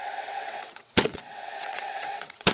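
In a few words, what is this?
nail gun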